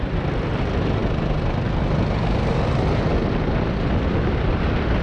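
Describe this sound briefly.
Racing kart engines running at race pace under heavy wind buffeting on the microphone, a loud steady noise throughout.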